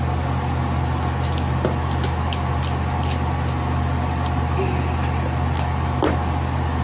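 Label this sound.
mahjong tiles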